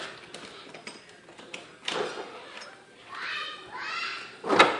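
A glass exterior door being opened and gone through: clicks of the knob and latch, a drawn-out squeak about three seconds in, and a sharp knock, the loudest sound, about four and a half seconds in.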